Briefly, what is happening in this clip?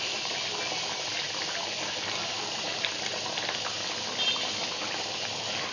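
Egg and potato curry gravy boiling in a kadai: a steady bubbling hiss with a few small pops.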